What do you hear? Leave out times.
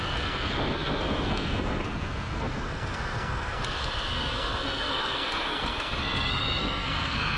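Electric scooter's motors whining, the pitch rising with each acceleration and breaking off between, several times over. Heavy wind rush on the microphone at speed.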